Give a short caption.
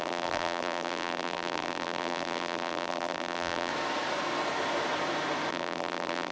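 Vacuum cleaner running steadily, its motor giving an even whir.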